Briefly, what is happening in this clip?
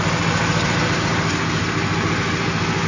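Porsche 928S 4.7-litre V8 idling steadily, heard from beneath the car.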